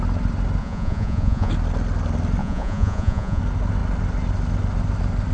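Adventure motorcycle's engine running steadily at low revs while riding a rough dirt track, with wind and road noise on the rider's camera.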